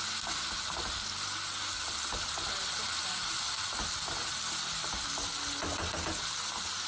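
Pork pieces with onion and garlic sizzling in a non-stick frying pan as the juices cook off, stirred and scraped with a wooden spoon. About five and a half seconds in, a quick run of four louder knocks.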